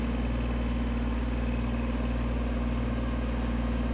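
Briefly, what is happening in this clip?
Diesel engines of a Bobcat loader and a Kubota mini excavator running steadily, heard from on the Bobcat itself.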